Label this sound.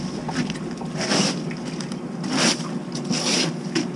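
banknotes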